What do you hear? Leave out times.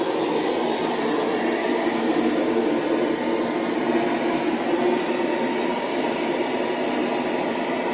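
Steady noise test signal played through a loudspeaker box to check its frequency response. It is a constant hiss, thin in the bass and unchanging throughout.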